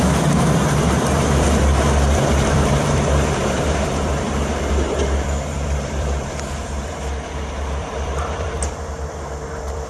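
Irish Rail 22000 Class diesel multiple unit drawing away along the track, its diesel engines giving a steady low hum that fades gradually as it goes.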